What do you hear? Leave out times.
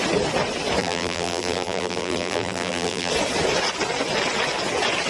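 Typhoon wind and storm surf breaking over a waterfront, a steady rushing noise with no voices.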